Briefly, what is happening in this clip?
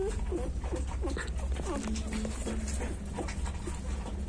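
Newborn puppies squeaking and whimpering in a rapid run of short, high little cries.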